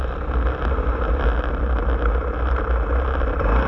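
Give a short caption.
Small off-road vehicle's engine running under way, its pitch rising and falling several times as the throttle is opened and eased, over a steady low rumble.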